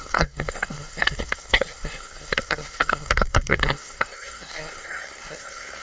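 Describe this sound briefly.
Crackling and knocking handling noise on a hand-held camera in two spells, over a steady hiss and a faint high-pitched whine.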